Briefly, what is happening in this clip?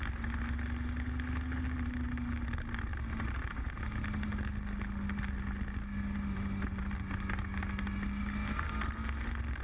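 Motorcycle engine running steadily at road speed, with wind buffeting the microphone.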